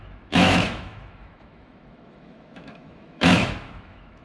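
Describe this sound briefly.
Rivet gun popping rivets into the steel sheet of a school bus side. There are four sharp pops, each dying away quickly.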